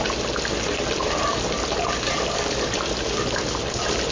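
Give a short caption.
Broth pouring and dribbling from a skillet into a stockpot of simmering gumbo, with light scrapes and taps of a spatula against the pan.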